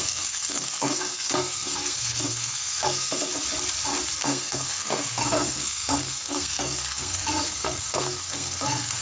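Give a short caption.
Chopped onion, dried red chillies and curry leaves sizzling in hot oil in a metal kadai while a steel spatula stirs and scrapes, with frequent irregular clicks of the spatula against the pan.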